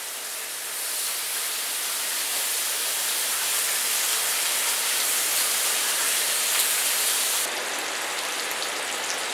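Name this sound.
frying food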